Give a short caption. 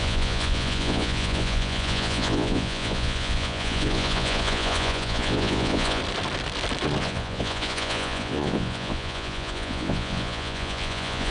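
Heavy rain falling on a car's windshield and roof, heard from inside the car as a steady hiss with scattered drop taps, over the car's low road rumble.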